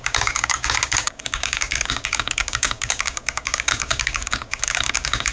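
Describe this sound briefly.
Fast typing on a wooden TADA68 keyboard with Gateron Ink Black linear switches in a steel plate: a dense run of key clacks. The lubed switches are heard first.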